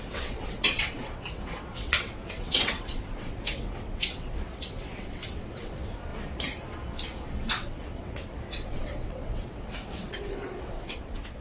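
Forks and spoons clinking and scraping against metal serving trays while eating: irregular light clicks and scrapes.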